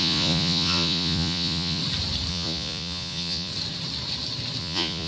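Strips of tempeh frying in oil in a wok, sizzling as a spatula stirs them, with a few scrapes and a sharp clack of the spatula against the pan about four and a half seconds in. The sizzle grows weaker toward the end.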